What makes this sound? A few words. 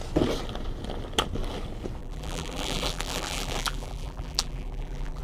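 paper napkin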